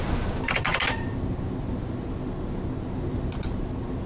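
A quick burst of about five keystrokes on a computer keyboard about a second in, then two quick clicks near the end.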